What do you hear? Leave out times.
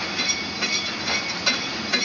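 Machinery clattering.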